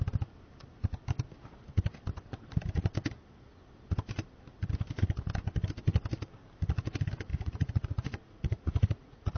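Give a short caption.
Typing on a computer keyboard: rapid runs of key clicks in bursts with short pauses.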